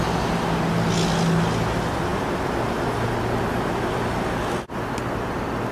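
Steady rush of road traffic with a low engine hum drifting in pitch; the sound breaks off for an instant about four and a half seconds in, then carries on.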